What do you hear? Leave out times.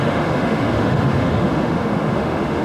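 Small waves breaking and washing up a shallow sandy beach, a steady hiss of surf with some wind on the microphone.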